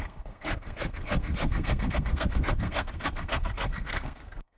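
Bow saw cutting through a thick wooden branch with quick, even back-and-forth strokes. The sawing stops abruptly near the end.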